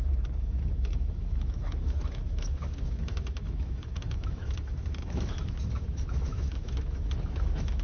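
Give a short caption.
Suzuki SJ413 Samurai driving off-road on a rough gravel track.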